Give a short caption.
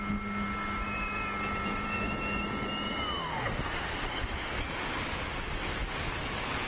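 A radio-controlled model plane's motor whines at a steady high pitch over wind rushing past the onboard camera.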